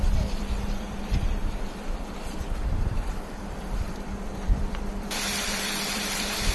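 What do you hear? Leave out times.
Raw chicken pieces with masala sizzling in a non-stick pan while a spatula stirs and turns them, giving a steady hiss with soft low bumps from the stirring.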